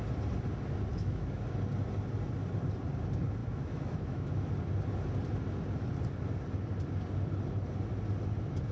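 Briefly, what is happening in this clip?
Car driving steadily at speed, a constant low drone of engine and road noise with a strong low hum throughout.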